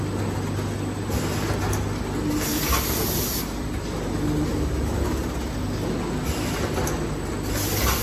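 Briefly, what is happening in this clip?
Vertical form-fill-seal packing machine running as it bags washing powder.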